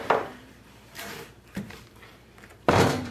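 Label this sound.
wood slab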